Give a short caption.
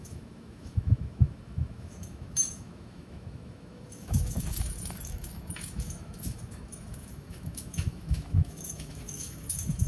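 Cats playing with a small toy on a tile floor: scattered taps, clicks and light jingling.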